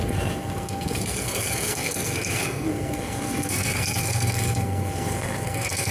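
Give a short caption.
Water wrung by hand out of salted, crushed vegetables in a cotton cloth, trickling and splashing into a steel bowl in three short spells. Faint.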